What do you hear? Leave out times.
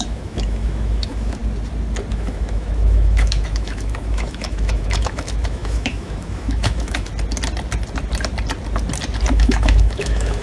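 Fingertips and nails tapping on a plastic water bottle and a drinking glass.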